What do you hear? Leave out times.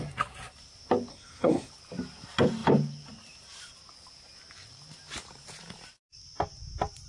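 Bamboo being chopped with a blade.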